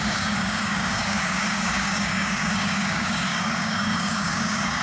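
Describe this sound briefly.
Pilatus PC-24's twin Williams FJ44-4A turbofans running on the ground: a steady jet whine with several high tones over a broad rush of engine noise.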